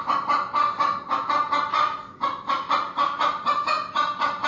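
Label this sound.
chicken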